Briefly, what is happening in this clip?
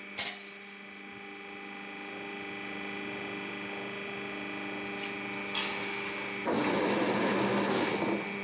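Sheet-metal press brake: after a click.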